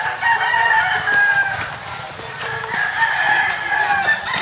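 Rooster crowing twice, two long drawn-out calls one after the other.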